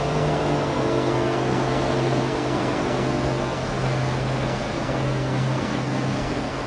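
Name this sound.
boat engine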